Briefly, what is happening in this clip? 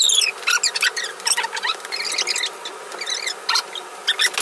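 Fast-forwarded room sound: voices and the noise of moving bedding, sped up into quick, high-pitched squeaks and chirps.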